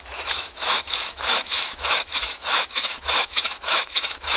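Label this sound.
buck saw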